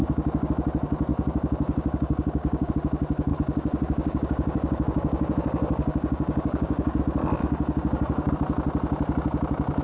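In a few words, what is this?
motorcycle engine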